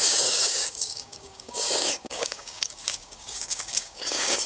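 Close-up eating sounds of raw red devil shrimp: three breathy slurping and sucking bursts with small wet mouth clicks between them.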